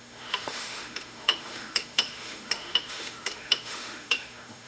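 Light metal-on-metal clicks and clinks, roughly two a second, each ringing briefly, from metal parts being handled at a lathe, with a louder clunk near the end.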